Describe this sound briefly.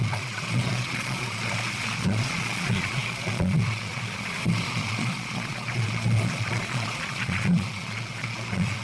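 Water rushing and splashing along the hull of a J/24 sailboat running downwind at about 7 knots, with irregular low surges from wind buffeting the microphone.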